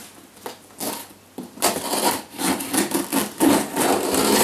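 A scissor blade drawn along the taped seam of a cardboard box, slitting the packing tape: a few light sounds at first, then from about two seconds in a continuous scraping as the blade runs through the tape.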